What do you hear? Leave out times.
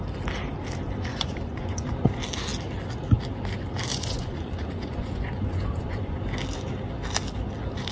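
Siamese cat chewing and crunching on a capelin, a string of irregular small crunches and clicks.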